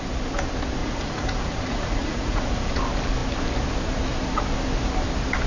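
A few faint, separate computer keyboard keystroke clicks, spaced about a second apart, over a low steady background hum.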